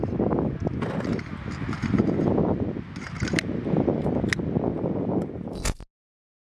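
Metallic clicks and rattles of a grenade launcher being handled and worked, over steady background noise. A single loud bang comes just before the sound cuts off abruptly, near the end.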